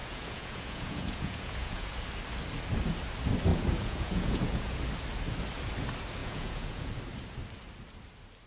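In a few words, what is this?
thunderstorm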